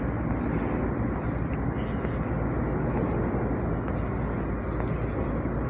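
Steady low rumble and hiss of background noise on a railway station platform, with no single distinct event standing out.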